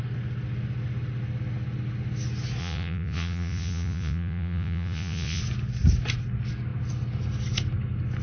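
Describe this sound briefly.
Paper rustling in a few short bursts as a printed instruction booklet is handled.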